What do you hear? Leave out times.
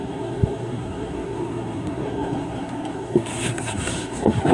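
A small boat's motor humming steadily at a low level.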